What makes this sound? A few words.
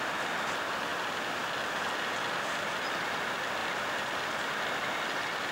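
ambient noise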